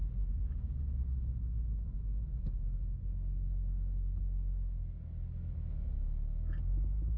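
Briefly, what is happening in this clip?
BMW 135i's single-turbo N54 straight-six pulling under acceleration, heard from inside the cabin with the window down, over a steady low road rumble.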